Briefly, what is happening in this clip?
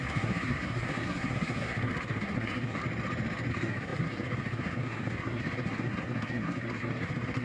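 Diesel locomotive engines idling steadily.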